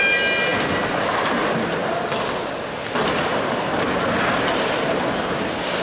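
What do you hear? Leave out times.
Busy ninepin bowling hall during competition: continuous crowd chatter with the rumble and thuds of balls on the lanes and pins being knocked down.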